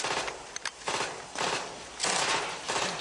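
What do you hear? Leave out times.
Machine-gun and rifle fire during a simulated battle.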